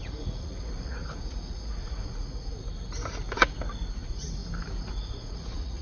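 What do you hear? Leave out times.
Steady high chirping of insects.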